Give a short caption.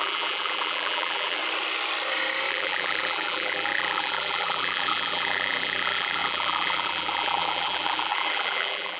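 Jigsaw cutting through 3/4-inch plywood, sawing out a slot.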